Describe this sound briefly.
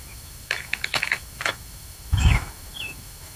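Crinkling and crackling of plastic handled by hand, in two short runs of sharp clicks.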